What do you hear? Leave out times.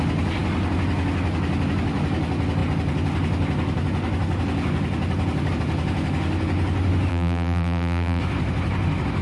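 Diesel engine of a concrete mixer with a built-in lift hoist, running steadily under load.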